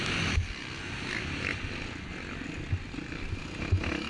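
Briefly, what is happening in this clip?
Dirt bike engine heard from the rider's onboard camera, revving up and down over and over as the rider accelerates, shifts and backs off around the track, with a few sharp thumps.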